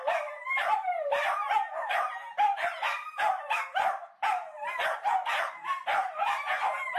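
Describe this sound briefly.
Three terriers, among them a West Highland white terrier and a Cairn terrier, howling together in loud, overlapping, wavering howls that rise and fall in pitch, with only a couple of brief breaks.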